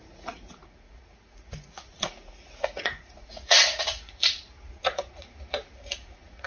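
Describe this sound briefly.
Scattered light clicks and taps of objects being handled.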